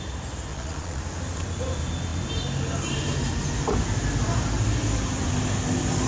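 Steady low vehicle rumble, with a light knock about four seconds in.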